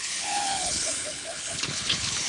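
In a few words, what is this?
hiss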